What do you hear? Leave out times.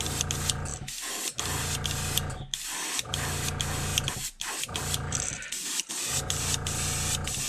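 Gravity-feed airbrush spraying pearl white paint onto a crankbait in short repeated bursts.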